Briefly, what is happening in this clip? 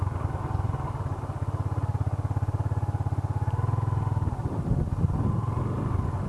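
Yamaha Exciter 150's single-cylinder four-stroke engine running steadily at low revs as the motorcycle is ridden slowly along a rough, stony dirt track.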